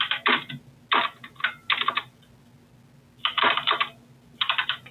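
Typing on a computer keyboard: quick runs of keystrokes in short bursts, with a pause of about a second midway.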